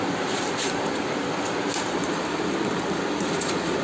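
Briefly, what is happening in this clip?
Steady background hiss with a few faint clicks.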